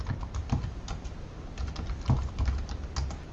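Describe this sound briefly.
Typing on a computer keyboard.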